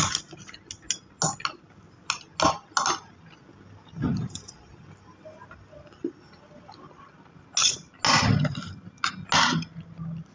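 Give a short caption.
Metal spoon and fork clinking and scraping against a plate while eating rice and a burger patty, in irregular sharp clinks with short pauses between.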